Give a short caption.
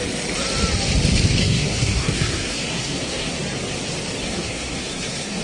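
Steady splashing of small fountain water jets under the murmur of a crowd talking, with a car going by close.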